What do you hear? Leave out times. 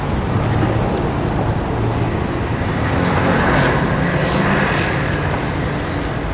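City street traffic: a steady hum of passing vehicles.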